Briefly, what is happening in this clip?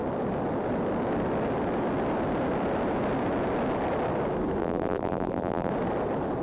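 Steady, loud in-flight noise of a SkyCruise 2400 electric RC motor glider, picked up by its onboard camera: a dense, even rush of air with no clear motor whine.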